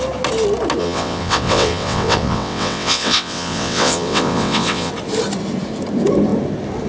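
Hands working behind a motorcycle headlight, handling its wiring and grey rubber bulb socket, make a string of irregular sharp clicks and taps. The loudest are a pair just after two and a half seconds in.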